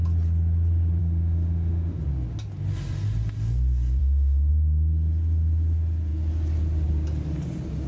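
A motor running with a loud, steady low hum whose pitch shifts and glides about two to four seconds in before settling again, with a few sharp clicks near three seconds.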